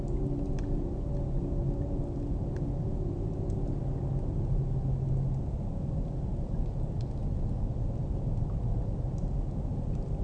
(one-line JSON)
{"title": "Warren Woods State Park, Red Arrow Highway, Sawyer, MI, USA - Train Drops", "date": "2015-02-07 15:16:00", "description": "Droplets from the partially unfrozen surface of the Galien River and low train calls in the distance.", "latitude": "41.84", "longitude": "-86.62", "altitude": "195", "timezone": "America/Detroit"}